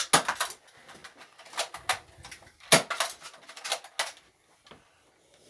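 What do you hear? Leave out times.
Nerf foam-dart blasters being primed and fired.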